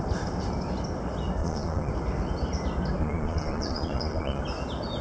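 Songbirds singing: many short chirps and trills repeating throughout, over a steady low outdoor background noise.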